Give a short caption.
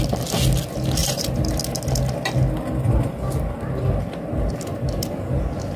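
Rice being poured into a pot of bubbling chicken stew and water, the grains pattering into the liquid, with scattered short clicks over a low, steady rumble.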